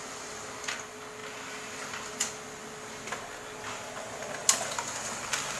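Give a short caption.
HP LaserJet 3005dn laser printer running a print job.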